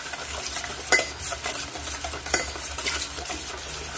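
A spoon stirring a soy sauce and calamansi marinade in a stainless steel bowl: liquid swishing, with the spoon clinking against the side of the bowl, the sharpest clink about a second in and a few lighter ones after.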